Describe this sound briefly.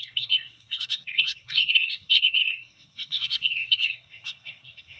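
Sooty-headed bulbuls (kutilang) calling: rapid, chattering chirps in busy phrases with short breaks between them, kept up without pause. This is a lure call for attracting bulbuls.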